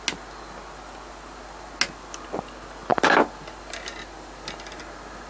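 Sharp clicks from small hand tools working at a circuit board. A louder short clatter comes about two and a half seconds in as the plastic PCB holder is gripped and the board turned, followed by a few faint ticks.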